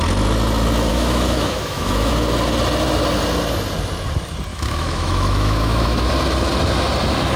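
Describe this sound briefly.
JCB 3DX backhoe loader's diesel engine working under load as the front bucket pushes soil. The engine revs up and drops back several times.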